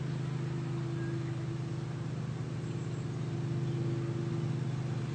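Steady low background hum, with a fainter higher tone that fades out about half a second in and returns near the end.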